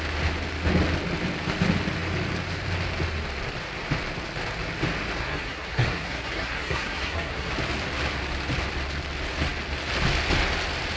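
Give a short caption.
Heavy rain pounding on a car's windshield and roof, heard from inside the car as a dense steady patter of drops.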